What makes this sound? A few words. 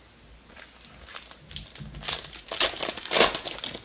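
card pack wrapper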